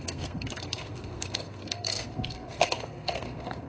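Foil wrapper of a Pokémon card booster pack crinkling in the hands as it is worked at to open it, in short, scattered crackles.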